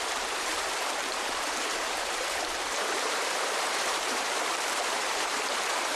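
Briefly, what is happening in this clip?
Stream water flowing, a steady even rush with no breaks or changes.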